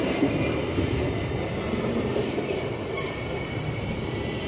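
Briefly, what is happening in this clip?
Freight train of empty iron-ore gondola wagons rolling past, a steady rumble and rattle of wheels on the rails.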